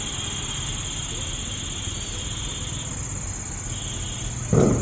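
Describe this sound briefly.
Crickets trilling steadily at a high pitch.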